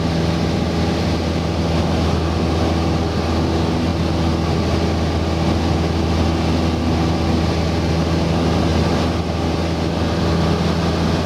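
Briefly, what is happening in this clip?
Cessna 172 Skyhawk's four-cylinder piston engine and propeller droning steadily in cruise, heard from inside the cabin.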